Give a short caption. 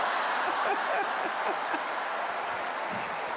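Audience applauding and laughing, the noise fading gradually.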